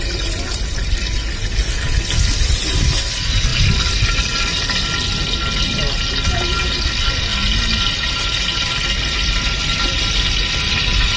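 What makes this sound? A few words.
frying oil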